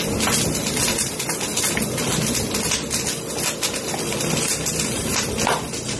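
Chef's knife chopping garlic on a plastic cutting board: a run of quick, uneven taps as the blade strikes the board.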